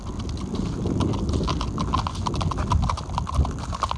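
Icelandic horse's hooves clip-clopping on a gravel track in a quick, even run of beats, growing louder from about one and a half seconds in as the horse comes closer.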